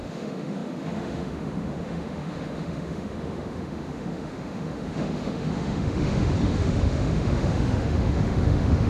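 Sea surf washing against a stone jetty, with wind buffeting the microphone; it grows louder and fuller from about five and a half seconds in.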